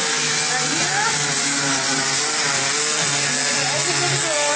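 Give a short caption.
Handheld electric sander running continuously against painted wood furniture, its motor pitch wavering slightly as it is pressed and moved along the edges and ridges, sanding through the fresh paint to distress it.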